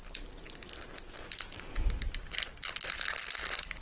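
Clear plastic bag crinkling as it is handled, with a thick run of crackles in the last second and a soft low thump about two seconds in.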